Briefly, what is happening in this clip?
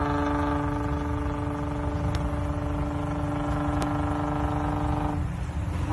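Nissan GT-R engine running hard at steady revs over a deep road and wind rumble.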